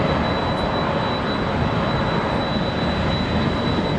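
Jet airliner engines running, a steady noise with a thin, steady high whine.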